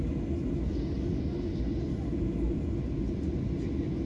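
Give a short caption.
Steady low rumble of a Ryanair Boeing 737's jet engines, heard inside the cabin as the airliner rolls along the ground.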